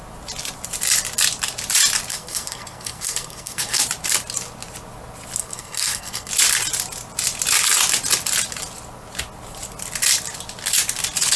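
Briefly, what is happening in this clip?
Plastic wrapping being handled: crinkling and tearing, in many short crackles and clicks.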